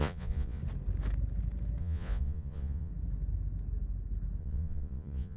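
Van engine running with a steady low rumble, heard from inside the cab. Several short knocks and rustles cut across it, the sharpest near the end.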